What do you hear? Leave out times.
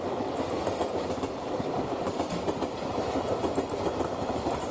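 A long freight train of container flatcars rolling past close by, its wheels beating a continuous clickety-clack over the rail joints.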